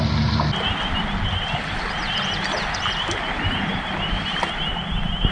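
A low steady hum cuts off under half a second in, giving way to frogs calling in a steady high trilling chorus over a low rumbling outdoor noise, with a few short higher chirps.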